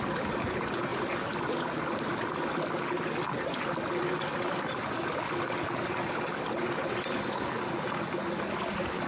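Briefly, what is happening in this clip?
Shallow river water running steadily over its bed.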